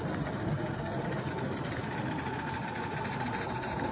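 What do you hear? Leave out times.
Garden-scale model trains running on the layout: a small live-steam locomotive hissing steadily as coaches and wagons rumble over the track.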